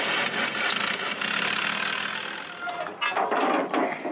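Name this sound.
motor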